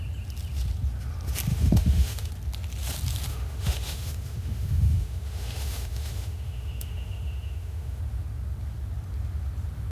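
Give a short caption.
Footsteps crunching through dry leaf litter and pine needles, in several spells of walking with pauses between, over a steady low rumble. Two louder low thuds come early on the steps.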